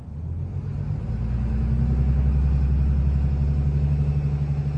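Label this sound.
vehicle engine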